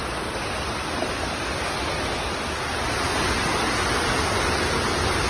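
Steady rushing of falling water from a waterfall or cascade, getting slightly louder about two and a half seconds in.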